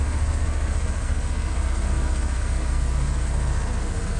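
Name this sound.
scooter engine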